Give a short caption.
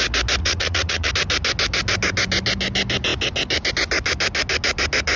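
Spirit box, a radio that sweeps rapidly through stations, playing through a small portable speaker: continuous radio static chopped into a fast stutter as it jumps from station to station.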